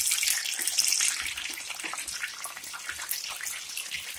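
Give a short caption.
Batter-coated green bajji chillies deep-frying in hot oil.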